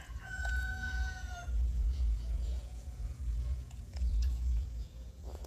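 A rooster crowing: the long last note of its crow, held and then dipping slightly, ends about one and a half seconds in. Under it is a low rumble that swells and fades.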